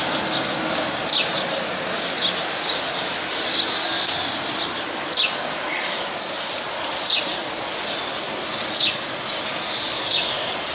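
A small bird calling over and over, a short high chirp that drops in pitch, repeated every second or two, over a faint steady outdoor hiss.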